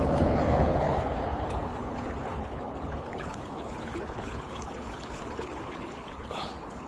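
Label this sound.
river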